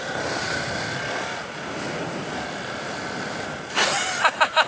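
Honda Super Cub C125's single-cylinder four-stroke engine running at low speed while riding, with wind noise on the bike-mounted camera's microphone. About four seconds in, a quick run of loud, short voice sounds.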